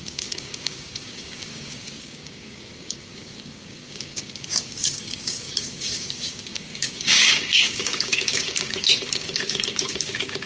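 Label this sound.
sink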